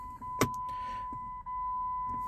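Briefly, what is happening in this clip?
Jeep Grand Cherokee WJ failing to start, a sign of a bad neutral safety switch: a steady high warning tone and several sharp clicks from the ignition key and gear selector.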